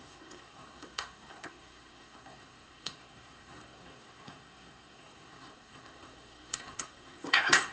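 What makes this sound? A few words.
loom pegs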